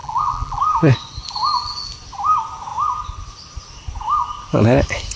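A bird calling repeatedly in the forest: faint, short arched whistled notes, a few half a second in loose runs.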